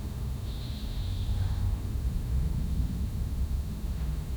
Soundscapes > Nature
Ambient garden sounds, children and plane passing, birdsong and bees
Ambient garden sounds in the south-east of England, April UK, 5pm, children and a plane passing, birdsong and bees
garden, ambient, woodland, ambience, insects, bees, aeroplane, nature, forest, plane, birds, field-recording, spring, airplane, birdsong, bird